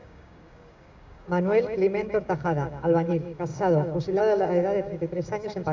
Burjasot, Valencia, España - Acto por la República
Acto por la República